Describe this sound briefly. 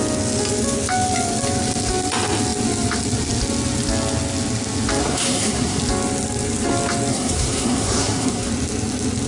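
Onion rings sizzling and frying in oil in a non-stick frying pan, with scattered sharp clicks through it.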